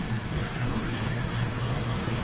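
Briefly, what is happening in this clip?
Steady low hum of an idling vehicle engine under a constant high-pitched insect drone.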